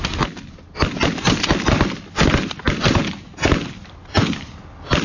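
A volley of shotgun blasts from several guns firing together, about fifteen shots in all: rapid and overlapping at first, then thinning to single shots spaced well apart near the end.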